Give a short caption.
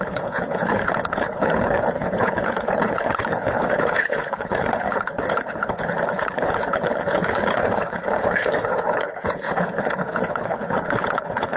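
Mountain bike riding over a rough dirt-and-gravel trail: tyres on loose stones and the bike rattling, a continuous noisy rush full of small knocks.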